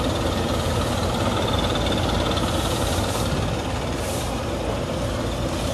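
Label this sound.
leaf blower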